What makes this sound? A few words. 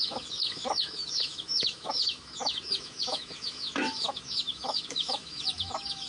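chick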